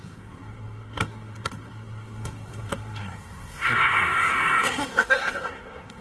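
A vehicle engine runs steadily with a low hum that fades out after about three seconds, with a single knock about a second in. About four seconds in comes a loud rasping scrape lasting about a second, then a few short clatters, as bags and gear cases are handled at the back of the van.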